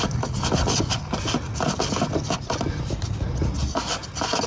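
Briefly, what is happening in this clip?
Fuel filter housing cap being unscrewed by hand and worked loose.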